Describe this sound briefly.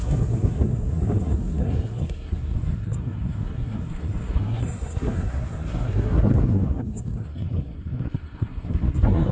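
Wind rushing over the microphone of a paraglider in flight, swelling and easing in gusts.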